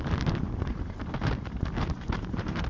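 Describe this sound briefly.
Wind buffeting the microphone, steady and loud. Through it come many irregular sharp crackles and pops from the burning cane brake.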